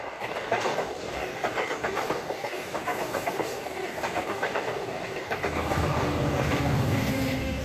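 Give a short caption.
Long Island Rail Road diesel push-pull train of bilevel C3 coaches passing close by at speed.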